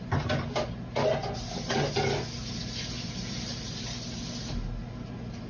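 Several knocks and clatters of the stand-mixer beater being handled at a kitchen sink. Then a tap runs for a few seconds and shuts off suddenly about four and a half seconds in.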